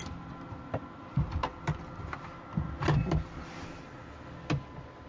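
Knocks and clatter of hands rummaging in a thermoelectric cool box, opening it and handling its contents: scattered clicks, with the loudest knocks clustered about halfway through. A steady hum of the cool box's cooling fans runs underneath.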